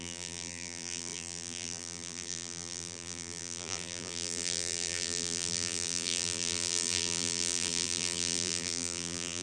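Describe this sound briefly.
Kenmore Series 90 top-loading washing machine filling its tub with water: a steady rush of water over a faint motor hum.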